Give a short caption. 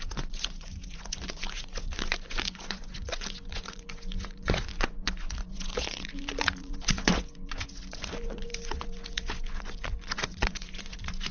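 Close-miked ASMR scratching and rubbing on the microphone: a dense, continuous crackle of small clicks and crinkles.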